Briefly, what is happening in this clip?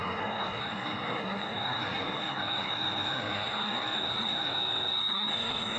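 A BNSF double-stack intermodal container train rolling past in a steady rush of wheel-on-rail noise.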